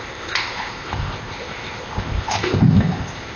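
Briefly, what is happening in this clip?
Water sloshing and splashing in a large fish tank as alligator gars and redtail catfish thrash after chicken pieces.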